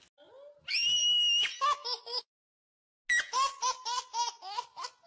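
A baby's voice: a loud, held, high-pitched squeal followed by short squeaks, then, after a short dead-silent gap, a fast run of giggling calls of about six a second.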